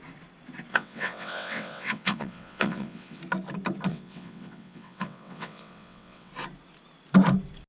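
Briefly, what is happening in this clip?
Hand tools and metal parts clinking and rattling in irregular clicks and knocks as the EGR tube fitting is worked loose from the exhaust manifold of a 1996–2000 GM pickup.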